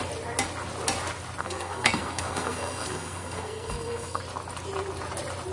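Chicken and vegetable broth at the boil in an open pan, bubbling steadily, with a few light taps of a spatula against the pan in the first couple of seconds as it is stirred.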